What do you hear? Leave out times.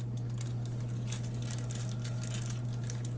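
Small plastic zip-top bag crinkling and crackling in irregular bursts as it is handled and opened by hand, over a steady low hum.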